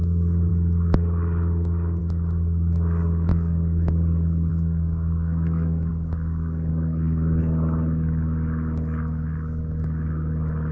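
A steady, low engine drone with an even hum that does not rise or fall, and a few sharp clicks.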